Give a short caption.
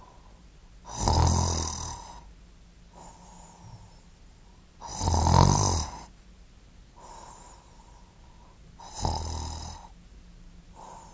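A man snoring.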